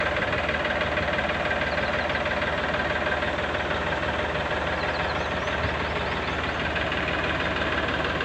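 Farmtrac tractor's diesel engine running steadily at idle.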